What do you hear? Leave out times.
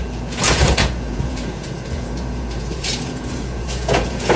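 A handful of scattered knocks and clatters as items are put away in a kitchen.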